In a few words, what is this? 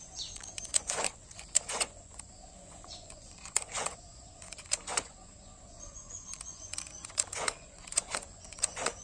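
birds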